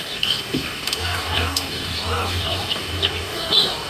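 Chickens clucking, with chicks peeping: a rapid, continuous string of short, high, falling peeps over lower clucks.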